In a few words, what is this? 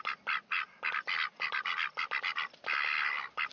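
duck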